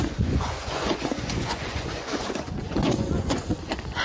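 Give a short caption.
Snowboard binding straps being fastened: scattered sharp ratchet clicks amid rustling of snow clothing and handling noise on the phone's microphone.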